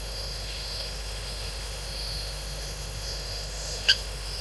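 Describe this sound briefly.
Outdoor bush ambience: insects and birds chirping continuously at a high pitch over a steady low hum.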